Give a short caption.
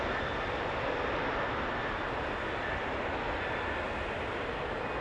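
Boeing 747-400's four jet engines at takeoff power on the takeoff roll.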